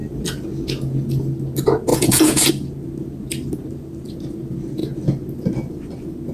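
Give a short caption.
Close-up eating sounds: whole shrimp shells cracked and peeled by hand, and chewing. Scattered short crackles and clicks.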